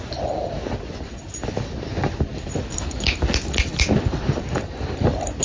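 Small dog burrowing and nosing into a duvet on a bed, with soft rustling of the bedding and a quick run of about four sharp clicks a little past halfway.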